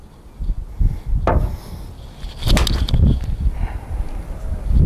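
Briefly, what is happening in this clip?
A one iron striking a golf ball cleanly off a hard surface.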